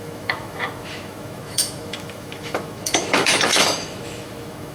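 Metal tools and parts knocking on a wooden workbench: a few light clicks, then a quick cluster of sharp metallic clatters a little past the middle as the bearing puller is set down and the pulled bearing is freed.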